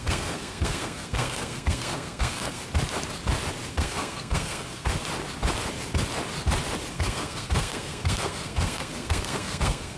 Sound effects > Human sounds and actions
footsteps, carpet, fast walk
walking, footsteps, carpet, foley